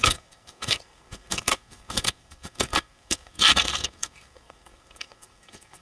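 Drafting tools handled on a drawing board: a plastic set square and wooden straightedge being picked up and set in place, giving a string of irregular clicks and knocks with a short scrape about three and a half seconds in. The last two seconds are nearly quiet, with only faint ticks.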